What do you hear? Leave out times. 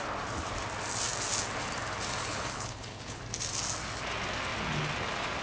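Flambé flames rushing up around a foil packet on a hot teppanyaki griddle, with sizzling and hissing.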